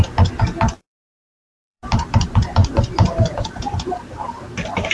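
Makeup sponge pouncing paint through a plastic stencil onto a wooden board: faint rapid dabbing taps, about five a second. The sound cuts out completely for about a second, about a second in.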